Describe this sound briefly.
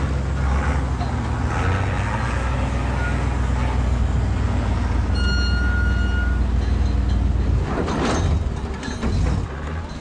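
A heavy 4x4 truck engine running steadily.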